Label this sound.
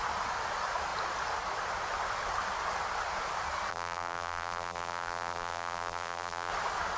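bird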